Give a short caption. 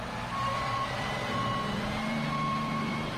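Mack AMI 335 diesel engine of a roll-off truck running.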